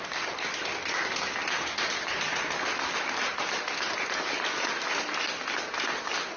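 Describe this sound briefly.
A congregation clapping and applauding together, many hands at once.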